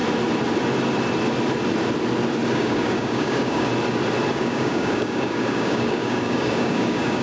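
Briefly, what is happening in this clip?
Steady loud drone of steel melt-shop machinery at a ladle furnace: a dense rumbling noise with several faint steady hums over it, not changing.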